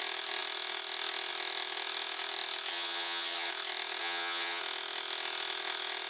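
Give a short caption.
Milling machine running steadily with a dovetail cutter cutting a cast iron cross slide, giving a constant whine of several tones over a light cutting hiss as the table feeds the work along.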